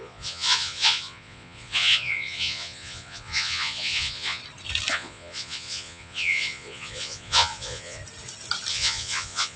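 Monkeys shifting about in dry leaf litter: scattered rustling and crunching. A short high call that falls in pitch sounds three times, about four seconds apart.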